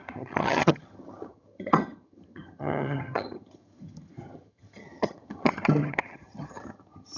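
Close handling noise of a phone and a comic book being moved about: irregular knocks, clicks and rustles, with a sharp knock about two seconds in.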